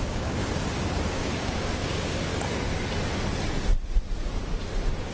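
Steady, loud hiss of rain falling on an umbrella held just above the microphone. About four seconds in, a low rumble of wind buffeting the microphone briefly takes over.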